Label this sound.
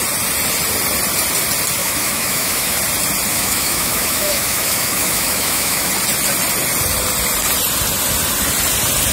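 waterfall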